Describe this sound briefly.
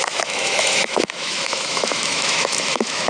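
Heavy rain, a steady hiss with many large drops striking close to the microphone as sharp, irregular ticks.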